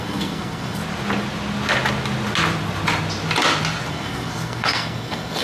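Hands moving wiring and small parts around a motorcycle's battery box: a scatter of short clicks and knocks, the loudest about three and a half seconds in, over a steady low hum.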